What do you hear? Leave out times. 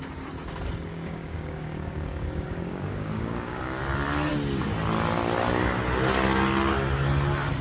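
Road traffic moving off over a level crossing.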